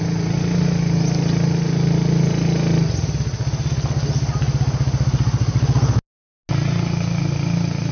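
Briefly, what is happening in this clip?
A steady, high-pitched insect drone with a low motor hum beneath it.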